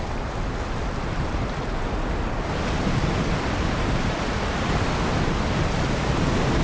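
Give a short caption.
Whitewater of a Class III rapid rushing around an inflatable raft, with wind buffeting the microphone.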